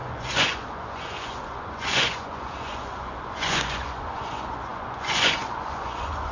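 Hand-forged European-style scythe blade swishing through thick, wet, tall grass in five even mowing strokes, about one every one and a half seconds.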